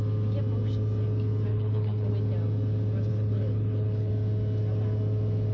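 Steady drone of an airliner cabin in flight: a loud, deep, unchanging hum with fainter steady tones above it, cutting off suddenly at the end.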